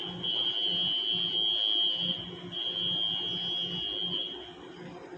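Railway platform warning buzzer sounding one steady high-pitched tone, broken twice for an instant, to signal a train about to pass through. It stops about four and a half seconds in.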